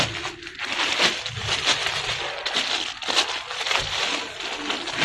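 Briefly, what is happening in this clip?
Thin plastic bag and plastic glove crinkling and rustling as a mushroom substrate block is worked into the bag, irregular and continuous, with a few dull bumps from the block being handled.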